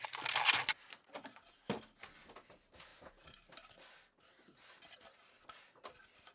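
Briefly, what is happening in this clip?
Hand tools cutting into maple: rapid, continuous scraping and rasping strokes with sharp clicks as the handle recesses are carved.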